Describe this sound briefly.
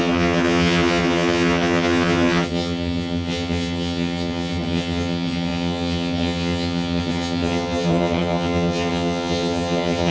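Narrow-gauge train rolling along, heard from an open carriage window: steady wheel-on-rail noise with clickety-clack over the rail joints.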